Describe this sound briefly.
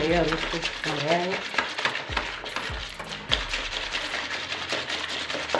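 Metal whisk beating a runny egg mixture in a plastic bowl: quick, uneven clicking and scraping strokes against the bowl, with a wet slosh.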